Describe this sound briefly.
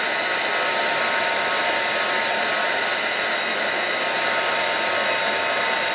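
Handheld electric dryer switched on and blowing steadily, a rushing fan noise with a steady whine over it, drying wet watercolor paint on paper.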